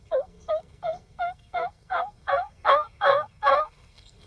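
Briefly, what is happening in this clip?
Turkey yelping.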